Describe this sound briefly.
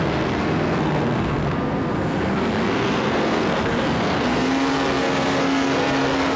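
RC airplane's motor and propeller, picked up by a phone taped under the fuselage in flight, under a heavy rush of wind on the microphone. The motor's hum steps up and down in pitch several times as the throttle changes.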